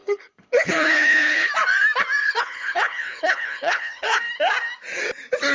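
Laughter: after a short gap, a drawn-out note breaks into a quick run of short falling 'ha' sounds, two or three a second.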